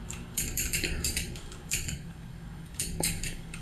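Computer keyboard keys tapped quietly: a quick run of several keystrokes about a second in, a single tap or two after, and a few more near the end.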